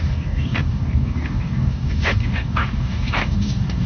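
Footsteps crunching on a sandy dirt trail, a few scattered steps, over a steady low rumble.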